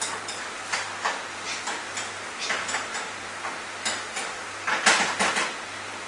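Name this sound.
wok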